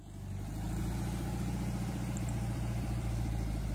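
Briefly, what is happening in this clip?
Volkswagen Beetle's air-cooled flat-four engine idling steadily and evenly, with its carburetor freshly adjusted.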